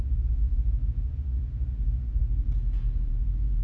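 Steady low rumble and hum of room background noise, with two faint soft clicks about three seconds in.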